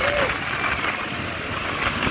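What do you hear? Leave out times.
Moving truck and traffic noise with wind buffeting the microphone.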